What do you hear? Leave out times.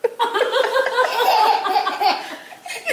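A toddler laughing in a run of short bursts.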